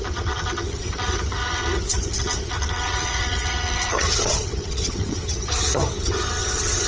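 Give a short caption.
Orlandoo Hunter OH32M02 1/32 micro RC truck's N20 geared motors whining in steady spells as it crawls over rock, with a few sharp knocks as the truck bumps and drops on the stones.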